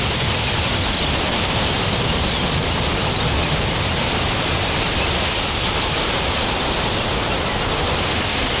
workum, slinkewei: bird sanctuary - the city, the country & me: reed swaying in the wind
the city, the country & me: june 24, 2015
Workum, Netherlands, 24 June 2015